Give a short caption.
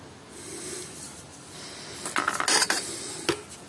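Small hard parts being handled: a few light clicks.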